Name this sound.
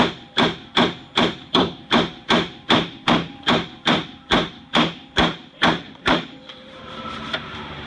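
hammer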